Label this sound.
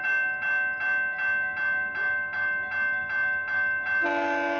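train horn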